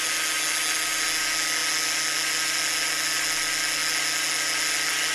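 Bosch 18V brushless cordless angle grinder running free at full speed with no load, at about 8,800 RPM: an even whine over a steady hiss.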